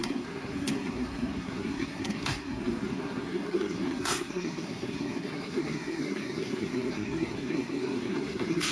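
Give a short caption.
A steady low workshop roar with no change.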